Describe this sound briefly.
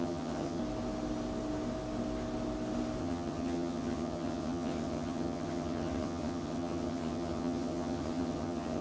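12-volt computer fans of a homemade egg hatcher running, a steady, even hum with a few held tones over a light hiss.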